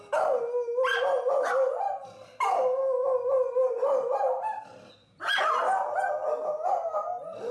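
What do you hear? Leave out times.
Two dogs howling together at a street sweeper, long wavering howls that sink and rise in pitch, broken up by short barks.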